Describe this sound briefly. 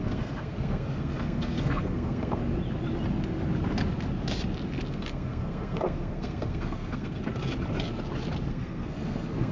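Small car crawling along a rutted dirt forest track, heard from inside the cabin: a steady low engine-and-tyre rumble with frequent short knocks and rattles as it rolls over bumps and potholes.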